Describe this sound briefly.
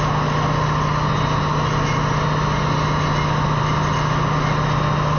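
Steady engine-room machinery drone aboard a ship, with a strong constant low hum and no change in pitch or level.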